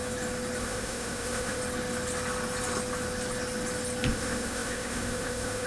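Steady background hiss with a constant electrical hum tone, and one soft knock about four seconds in.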